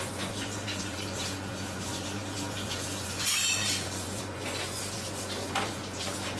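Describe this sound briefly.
Beef onglet sizzling as it sears in a very hot pan, over a steady low hum, with scattered clanks of the pan and metal utensils.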